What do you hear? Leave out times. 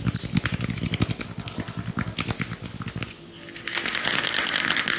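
Fingers rubbing a scalp and hair during a head massage.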